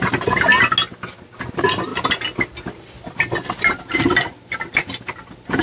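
Jägermeister draining from upturned bottles into a tap machine's reservoir, with air bubbling up through the bottles. It comes as soft, irregular gurgles, drips and small glugs.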